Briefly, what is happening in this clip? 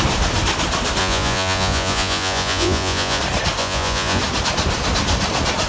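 Steady rumble and rattle of a narrow-gauge steam train's cars rolling along the track, heard from an open-sided car, with occasional clacks of the wheels over rail joints.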